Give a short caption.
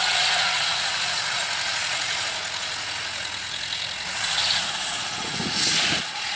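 TAFE 5900 DI tractor's diesel engine running steadily under load while it pulls a tine cultivator through the soil.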